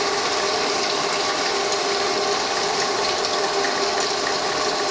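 Table-top wet grinder running steadily, grinding soaked urad dal into idli batter: a steady hum over an even rushing noise.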